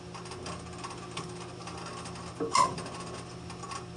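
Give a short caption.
Cookware handled on an electric stovetop: a frying pan set down on the burner with a knock.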